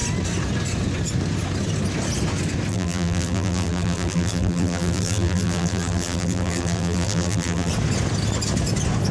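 Vehicle engine running steadily under a low drone as it drives along a gravel dirt road, with road and wind noise over it.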